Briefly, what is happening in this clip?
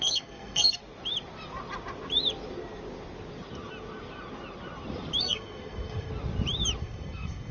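Herring gull chick peeping.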